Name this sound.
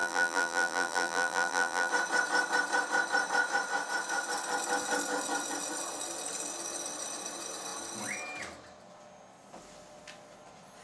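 slitting saw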